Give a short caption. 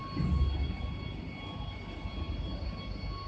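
Cylindrical screen printing machine running.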